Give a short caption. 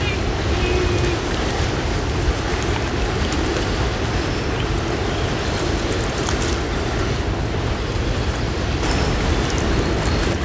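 Steady rushing of flowing stream water around a wading angler.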